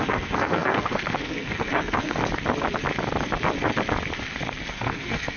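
Dog scooter rolling fast over a gravel trail, its tyres crunching and clattering on the stones in a dense, irregular run of clicks.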